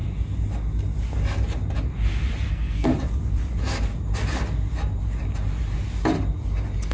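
Microfibre cloth rubbing over a plastic motorcycle fairing panel, wiping off dust, with a few short scuffs as the cloth and hand move across it. A steady low hum sits underneath.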